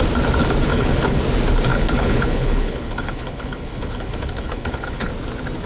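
Computer keyboard typing: a quick, irregular run of faint keystrokes.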